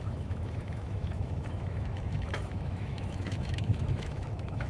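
Mountain bike rolling along a dirt trail: a steady low rumble of tyres and riding, with a few faint clicks and rattles.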